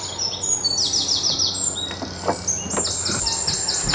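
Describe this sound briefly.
A songbird singing.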